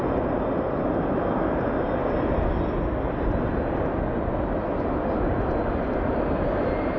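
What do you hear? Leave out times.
Jet engine noise of two fighter jets climbing away just after takeoff, a steady, loud rush of noise that holds at one level throughout.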